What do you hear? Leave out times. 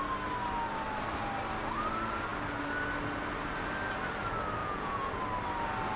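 Police car siren on a slow wail.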